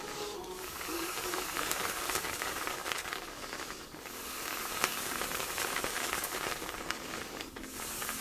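Air hissing into a large latex balloon as it is inflated, with short pauses about every three to four seconds.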